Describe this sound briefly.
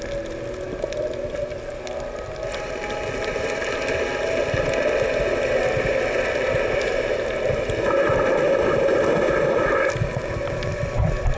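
Muffled underwater sound picked up by a submerged camera.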